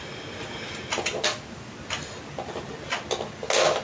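Light, irregular clicks and taps as fingers pull the hands off the centre of a plastic wall clock's dial, the loudest click near the end.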